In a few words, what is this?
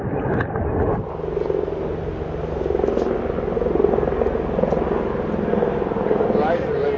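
stream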